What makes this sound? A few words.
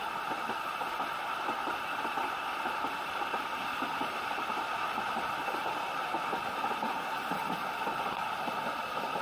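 steam whistle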